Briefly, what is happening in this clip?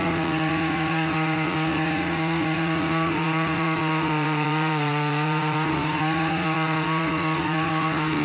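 Chainsaw running continuously as it cuts into a hollow tree stump, its pitch sagging briefly a couple of times as the chain bites into the wood.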